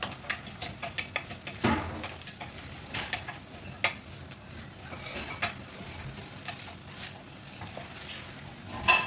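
Wooden spatula stirring chopped garlic in a nonstick frying pan, with irregular light scrapes and taps against the pan. Two louder knocks come about one and a half seconds in and near the end.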